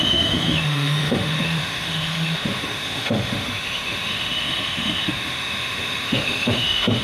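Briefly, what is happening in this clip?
Narrow-gauge steam locomotive hissing steam steadily while shunting.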